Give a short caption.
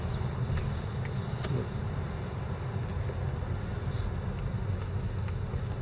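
Steady low rumble of a car's engine and tyres heard from inside the cabin as the car rolls slowly, with a few faint ticks.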